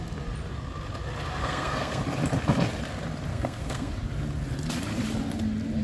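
Dirt bike engines running faintly. From about five seconds in, one engine holds a steady idle.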